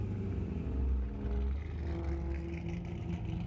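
A car engine running loud, its pitch rising and falling a few times as the throttle changes.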